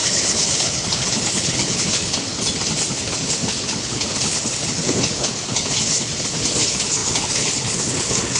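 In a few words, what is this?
train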